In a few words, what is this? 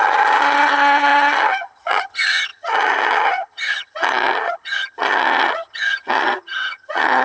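donkey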